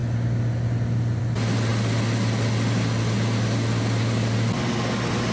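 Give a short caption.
Small airplane's engine and propeller droning steadily, heard from inside the cabin in flight.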